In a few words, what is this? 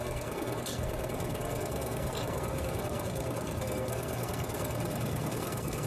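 engine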